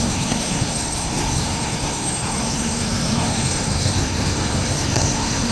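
Small motor and propeller of a radio-controlled model seaplane buzzing faintly as it taxis on its floats across the water, the pitch rising a little near the start and then holding steady. A single sharp click about four and a half seconds in.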